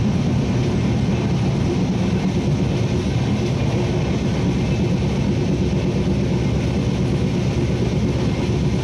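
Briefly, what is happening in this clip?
Steady running noise of an express train of LHB coaches moving at speed.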